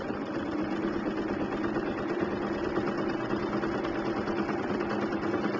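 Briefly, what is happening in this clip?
Domestic sewing machine running steadily during free-motion quilting, the needle stitching fast and evenly.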